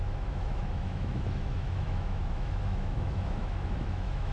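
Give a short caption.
Steady low rumble of a sailing yacht running under engine, with wind rushing over the microphone.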